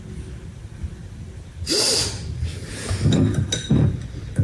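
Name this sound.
breathing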